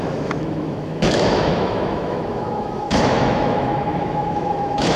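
Honour guard's boots striking a stone floor in a slow ceremonial march, three heavy steps about two seconds apart, each echoing through the large hall.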